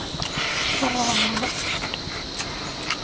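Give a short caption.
Irregular sharp clicks of a spoon against a dish while eating, over a faint steady high-pitched hum.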